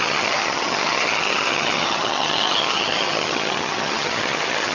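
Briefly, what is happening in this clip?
Three stage pyro fountain cartridges on swinging pyro machines, fired together and burning at once.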